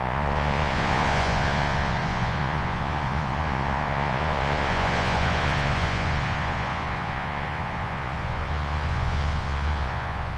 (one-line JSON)
{"title": "Schwäbisch Gmünd, Deutschland - B 29", "date": "2014-05-12 12:15:00", "description": "Bundesstraße (federal highway) near HfG", "latitude": "48.79", "longitude": "9.76", "altitude": "304", "timezone": "Europe/Berlin"}